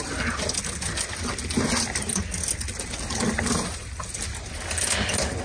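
African elephants feeding on thorn branches: faint rustling and crackling as the thorny twigs are pulled in and chewed, with a sharper snap near the end.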